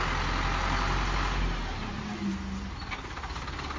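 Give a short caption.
A Thaco dump truck's diesel engine runs at low speed as the truck creeps along, giving a steady low drone.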